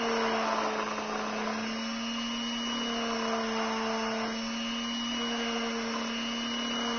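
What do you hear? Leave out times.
Unimat SL mini lathe running steadily with a high motor whine.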